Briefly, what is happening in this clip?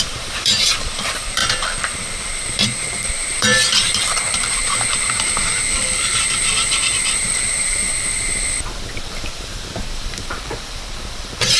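Sliced onions sizzling as they fry in oil in an iron kadai, cooking down to golden brown. A perforated metal skimmer stirs them, with repeated scrapes and clinks against the pan.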